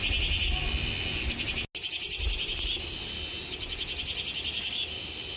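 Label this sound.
insects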